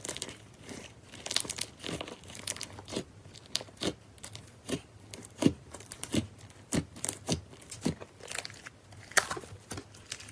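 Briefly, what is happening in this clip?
A utility-knife blade scraping and shaving curls off a crumbly bar of soap, in short separate scrapes and cracks.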